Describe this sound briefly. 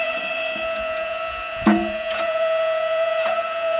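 Split Fire 1165 electric log splitter running with a steady high hum while it splits short hickory chunks.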